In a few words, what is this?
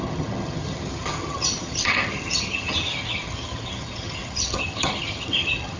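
centre punch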